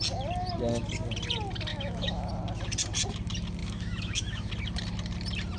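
A flock of budgerigars chirping and chattering, many short high chirps overlapping with a few wavering warbles, over a steady low hum.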